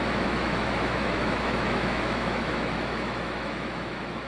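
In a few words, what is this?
noise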